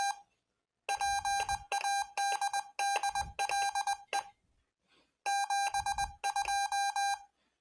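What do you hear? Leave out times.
Morse code sidetone from an HRS CW Hotline's built-in keyer, keyed with a stainless steel Morse paddle: a single buzzy pitch switching on and off in dits and dahs, sent in groups with short pauses between them.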